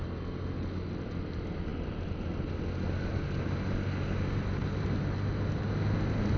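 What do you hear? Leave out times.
Motorcycle riding: the engine's steady low hum under wind and road noise on the rider's microphone, growing steadily louder.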